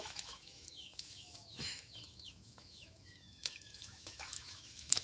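Soft rustling and scattered light clicks of a nylon cast net being handled as fish are picked from it, with birds chirping in the background in a few short falling chirps.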